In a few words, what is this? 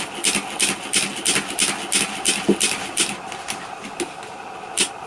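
mechanical calculator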